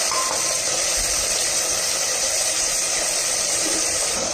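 Steady frying hiss from chicken pieces, shallots and curry leaves cooking in oil in a pressure cooker while being stirred with a wooden spatula.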